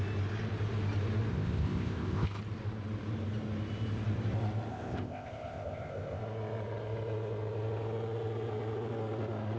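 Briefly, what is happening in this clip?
Van engines running, a steady low drone with shifting higher tones over it.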